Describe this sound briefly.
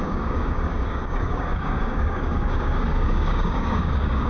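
Racing go-kart engine heard onboard at speed, its pitch rising and falling with the revs through the corners.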